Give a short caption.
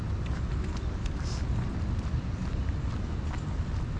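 Outdoor ambience on a walk through a city park: a steady low rumble with faint voices of people passing and scattered short, sharp clicks.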